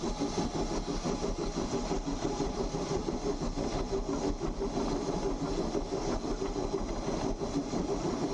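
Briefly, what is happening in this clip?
Ex-Hammond Lumber 2-8-2 saddle-tank steam locomotive running under way, heard right beside its driving wheels: a steady, dense clatter of wheels, side rods and running gear on the rails.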